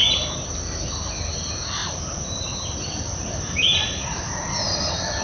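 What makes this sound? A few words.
oriole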